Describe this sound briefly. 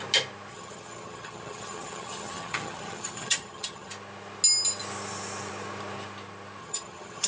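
Sharp metallic clinks and taps, some in quick clusters, from a woodturning lathe's four-jaw chuck being handled as the workpiece is taken off and the jaws are reset by hand, over a steady low hum.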